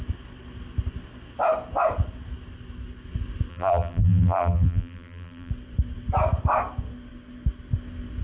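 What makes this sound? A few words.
dog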